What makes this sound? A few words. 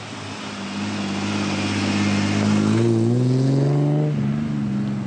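waterfall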